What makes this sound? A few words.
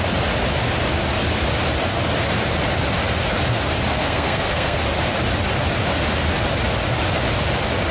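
rushing noise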